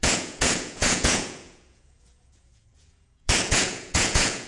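Gunshots in two quick strings of four, each string's shots about a third of a second apart, with a pause of about two seconds between strings. Each shot is sharp and trails off in a short echo.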